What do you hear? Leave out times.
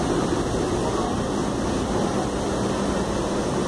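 Steady ambient noise of a busy commuter train station platform.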